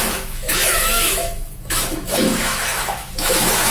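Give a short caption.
A 40 mm waterjet thruster held under water.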